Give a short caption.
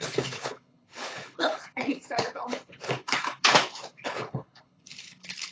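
Hockey card box wrapping and packs being torn open by hand, with a busy run of wrapper crinkling, ripping and card handling.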